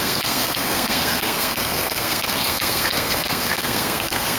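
Ragdoll cat lapping spilled goat milk off a wooden floor with its tongue: quick wet clicks in an even rhythm, about three a second.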